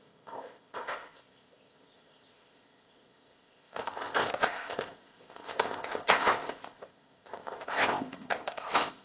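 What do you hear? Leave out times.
Clear plastic blister packaging crackling and rustling as hands handle it and pull it apart, in several bursts with sharp clicks.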